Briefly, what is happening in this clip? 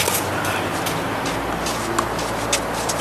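Tennis rally on a hard court: several sharp pops of the ball off racket strings and court.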